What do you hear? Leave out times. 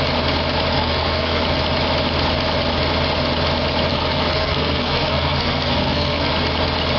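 Kozo A3 1½-inch-scale locomotive chassis running steadily on compressed air at about 65 psi, its wheels, rods and valve gear turning, with air hissing out of the steam chest, which has no gaskets fitted yet.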